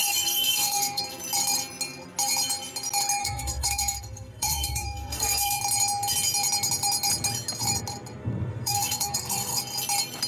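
Hand-held metal ritual bell shaken, ringing over and over in bursts. A low rumble joins about three and a half seconds in.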